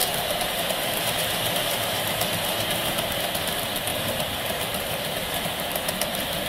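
N-gauge model container train rolling past: a steady whirring of the small wagons' wheels on the track, with a few faint clicks.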